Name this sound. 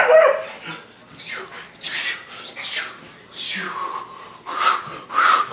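human voice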